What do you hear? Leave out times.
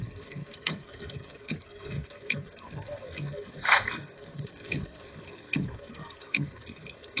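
Hot bitumen spraying from a hand-held, hose-fed spray lance onto loose crushed stone, sputtering and spattering unevenly. Two sharp clicks stand out.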